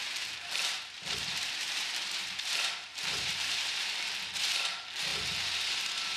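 Many sheets of paper rustled and shaken at once, a dense rain-like hiss that swells in waves about every two seconds, with low thumps about every two seconds underneath.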